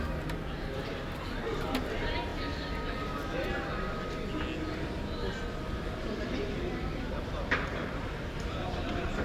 Ascolto il tuo cuore, città. I listen to your heart, city. Several Chapters **SCROLL DOWN FOR ALL RECORDINGS - La flânerie aux temps de la phase IIB du COVID19 Soundwalk
"La flânerie aux temps de la phase IIB du COVID19" Soundwalk
Chapter LXXXIII of Ascolto il tuo cuore, città. I listen to your heart, city
Thursday May 21 2020. Walking in the movida district of San Salvario, Turin four nights after the partial reopening of public premises due to the COVID19 epidemic. Seventy two days after (but day seventeen of Phase II and day four of Phase IIB) of emergency disposition due to the epidemic of COVID19.
Start at 9:48 p.m. end at 10:28 p.m. duration of recording 39’58”
The entire path is associated with a synchronized GPS track recorded in the (kml, gpx, kmz) files downloadable here: